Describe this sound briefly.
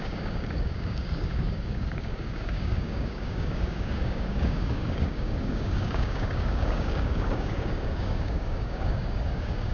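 Wind rushing over the camera's microphone as an Orbea Rallon enduro mountain bike descends a grassy track at speed, mixed with the rolling noise of its tyres and rattling from the bike.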